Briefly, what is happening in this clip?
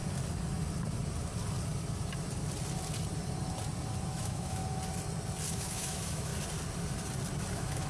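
Gas wok burner running steadily under a lidded wok, a constant low rumble. A few light clicks and brief plastic rustles come over it.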